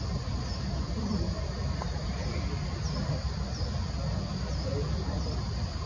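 Steady high-pitched drone of forest insects, with a short falling chirp repeating about once a second, over a low steady rumble.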